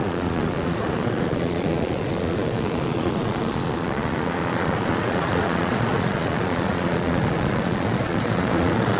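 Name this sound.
ocean surf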